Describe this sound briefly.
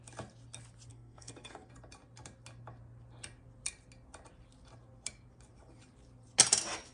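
Small steel valve-train parts and hand tools clicking and clinking against a Ford 4R100 aluminium valve body casting as valves, springs and plugs are pried out and laid down.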